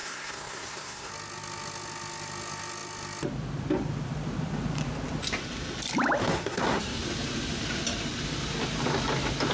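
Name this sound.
ultrasonic cleaner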